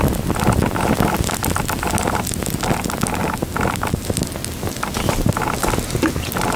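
Flames crackling on two burning toy model cars: a steady crackle scattered with sharp little pops, a bit louder at first and settling lower as the flames die down.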